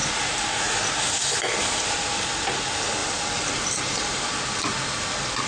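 Vegetables, tomatoes and dalia sizzling in oil in an open pressure cooker over a gas flame, with a few light clicks and scrapes of a spatula stirring against the metal pot, the loudest about one and a half seconds in.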